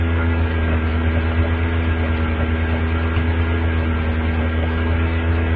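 Steady electrical mains hum with faint hiss, unchanging throughout, picked up by the recording setup.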